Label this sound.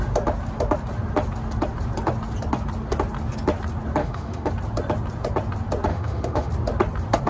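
jump rope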